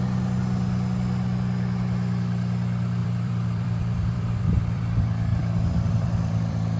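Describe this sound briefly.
Toyota Camry 3.5-litre V6 engine (2GR-FE) idling steadily under the open hood.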